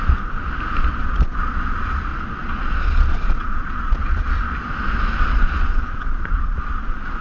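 Wind rushing and buffeting over a helmet-mounted action camera's microphone as a skier descends, with the skis running over snow underneath.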